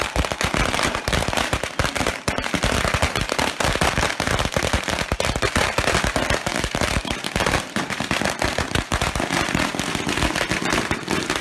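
A long string of firecrackers going off, a rapid, unbroken chain of sharp bangs many times a second.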